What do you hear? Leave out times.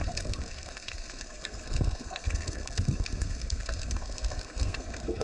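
Underwater sound from a snorkeler's camera.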